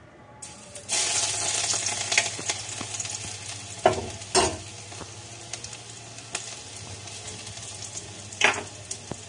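Chopped garlic hitting hot oil in a kadhai: a sudden loud sizzle about a second in that slowly dies down. A few short knocks of a utensil against the pan come through it.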